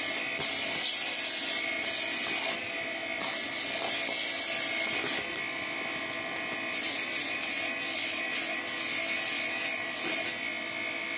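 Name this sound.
wood lathe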